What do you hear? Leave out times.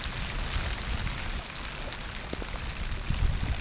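Steady outdoor rain, a dense hiss with scattered sharp drop ticks.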